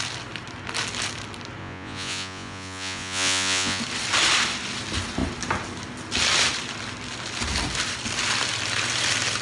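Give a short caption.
Clear plastic packaging crinkling and rustling in irregular bursts as it is handled.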